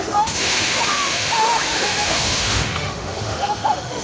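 Amusement ride letting off a loud hiss of compressed air, starting abruptly about half a second in and cutting off just before three seconds, over the voices and calls of the crowd and riders.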